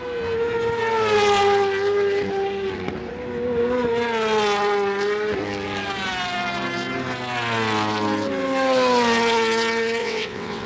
Warm up ... mixture of 990cc four strokes and 500cc two strokes ... Starkeys ... Donington Park ... warm up and associated noise ... Sony ECM 959 one point stereo mic ... to Sony Minidisk ...